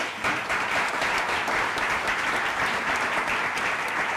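Audience applauding: a full round of clapping from a seated crowd that breaks out at once and holds steady.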